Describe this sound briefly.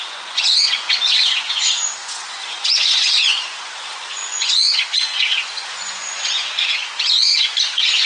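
A stream's water running steadily.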